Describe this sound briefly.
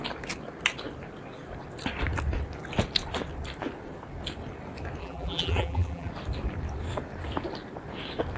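Close-miked eating: two people chewing and biting rice and chicken curry eaten by hand, with many short, irregular wet mouth clicks and crunches.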